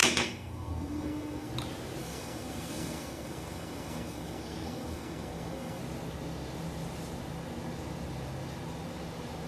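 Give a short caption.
Old KONE-modernised elevator in use.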